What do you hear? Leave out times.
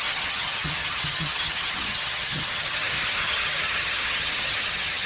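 Crab frying in a hot pan: a steady sizzle through the whole stretch.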